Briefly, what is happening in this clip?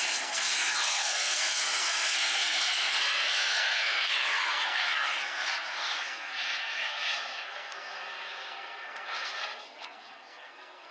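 JetCat P-20 micro jet turbine on a model glider, running as a loud, high-pitched jet rush.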